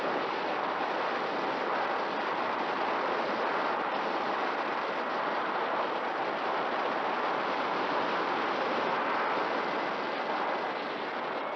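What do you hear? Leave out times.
Air rushing over the microphone of a camera carried on a Mini Talon RC plane in flight.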